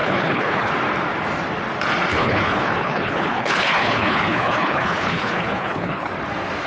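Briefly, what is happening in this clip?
Ice hockey play.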